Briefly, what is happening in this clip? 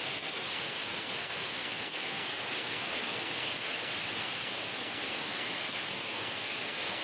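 Heavy tropical rain pouring down steadily onto a flooded street and pavement, a dense, even hiss.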